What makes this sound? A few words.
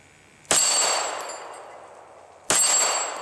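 gunshot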